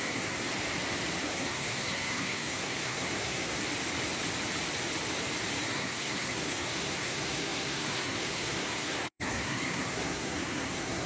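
Mountain creek rushing and cascading over rocks, a steady, even rush of water that cuts out for an instant about nine and a half seconds in.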